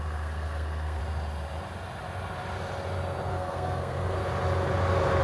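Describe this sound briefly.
B-double semi-trailer truck approaching and passing on the highway.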